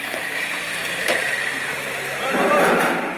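Road traffic: car engines running at close range, with one vehicle growing louder as it passes about two and a half seconds in, and a single sharp click about a second in.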